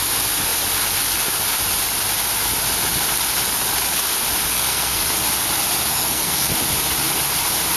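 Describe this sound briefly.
Fountain jet spraying water up and splashing back down into a shallow pool: a steady rushing hiss of falling water, with a couple of brief knocks.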